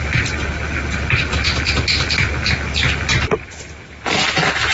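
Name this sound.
spoon stirring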